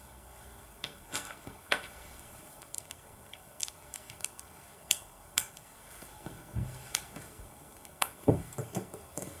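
Plastic K'nex rods and connectors clicking as they are snapped together and handled: irregular sharp clicks, with a quick run of them about eight and a half seconds in.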